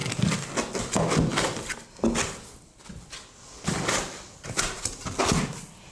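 Foam packing inserts being pulled out of a cardboard shipping box: irregular rubbing and scraping of foam against cardboard in several bursts, with a short lull about two and a half seconds in.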